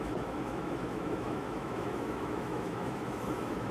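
Steady mechanical hum of room cooling in a small room, with a few faint marker strokes on a whiteboard near the start.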